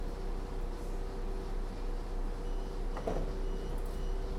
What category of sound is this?
Soundscapes > Urban